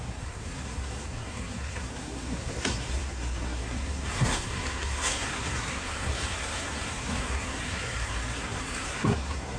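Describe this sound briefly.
Chicken pieces sizzling in adobo sauce in a pan, a steady hiss, with a few sharp knocks of a utensil against the pan.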